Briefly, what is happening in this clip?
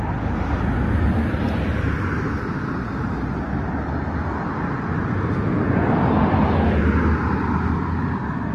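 Road traffic passing by.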